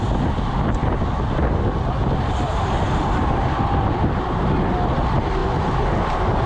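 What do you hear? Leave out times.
Steady wind rushing over the microphone of a camera on a road bike riding at about 24 mph, mixed with road noise from the tyres on asphalt.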